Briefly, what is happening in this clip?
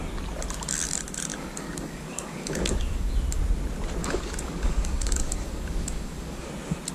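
Fishing reel clicking and whirring as a hooked carp is played on the line, over a low rumble.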